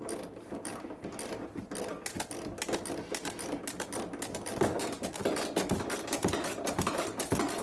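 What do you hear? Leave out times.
Socket ratchet clicking in spells as bolts are run in, mixed with scattered knocks of metal parts being handled.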